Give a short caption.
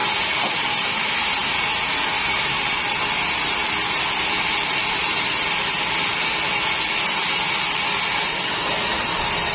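Band sawmill running steadily.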